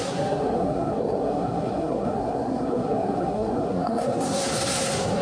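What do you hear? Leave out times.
Gauge 1 live-steam model of a Southern Pacific F-4 2-10-2 locomotive running on its track: a steady clatter of wheels and motion.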